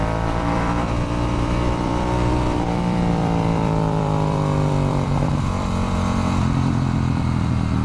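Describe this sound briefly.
Yamaha XSR700's 689 cc parallel-twin engine being ridden, its note rising with the revs and falling back several times over, with a few sudden drops in pitch.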